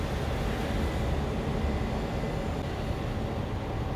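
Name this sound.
train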